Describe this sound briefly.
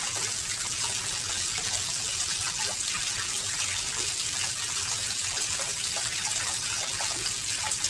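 Small garden fish-pond waterfall: water spilling over stacked rocks into the pond with a steady, even splashing.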